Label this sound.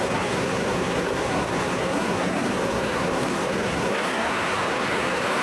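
water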